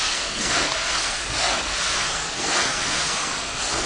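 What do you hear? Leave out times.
Kärcher steam cleaner blowing steam through its floor nozzle over tiles.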